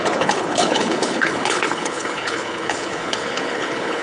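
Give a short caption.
A steady machine drone with a high whine.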